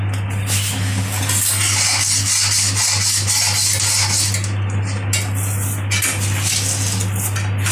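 Steel slotted spatula scraping against a kadhai as it stirs milk reduced to a thick paste. There is a spell of quick scraping strokes from about one to four and a half seconds in, then quieter stirring with a few clicks, over a steady low hum.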